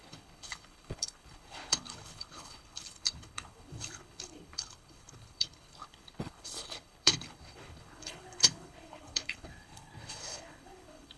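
Close-up mouth sounds of a person eating by hand: chewing and lip-smacking as short, irregular wet clicks.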